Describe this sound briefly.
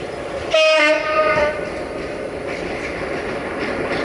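A CFR Class 060-DA (LDE2100) diesel-electric locomotive with a Sulzer diesel engine, running light.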